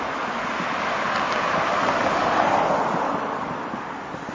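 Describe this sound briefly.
Road traffic passing close by.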